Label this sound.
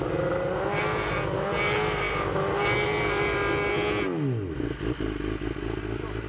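motorcycle engine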